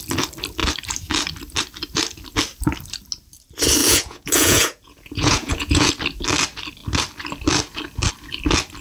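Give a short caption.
Close-miked eating of black bean ramyeon noodles and kimchi: wet chewing.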